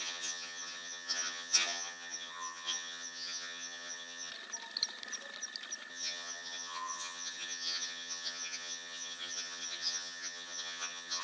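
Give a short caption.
Night chorus of insects and frogs: a steady high trill and rapid chirping ticks.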